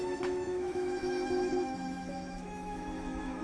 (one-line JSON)
{"title": "Camp Exodus - Balz is playing the tapes at the Camp Exodus", "date": "2009-08-02 17:24:00", "description": "camp exodus is a performative architecture, a temporary laboratory, an informative space station in the format of a garden plot.\norientated on the modular architectures and \"flying buildings\", the camp exodus compasses five stations in which information can be gathered, researched, reflected on and reproduced in an individual way. the camp archive thus serves as a source for utopian ideas, alternative living concepts, visions and dreams.\nBalz Isler (Tapemusician) was invited to experiment with Gordon Müllenbach (Writer).", "latitude": "52.51", "longitude": "13.40", "altitude": "44", "timezone": "Europe/Berlin"}